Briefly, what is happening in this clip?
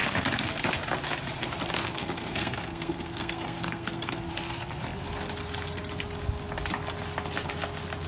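Wet concrete coming out of a concrete pump's hose onto the rebar mesh, with dense crackling over a faint steady hum.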